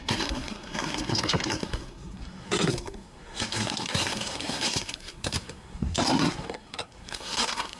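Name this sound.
shotgun shells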